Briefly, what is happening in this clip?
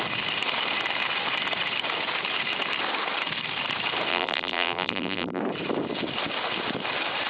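Wind noise on the microphone during a downhill ski run, with skis scraping over the snow: a steady, loud rush with scattered sharp crackles throughout.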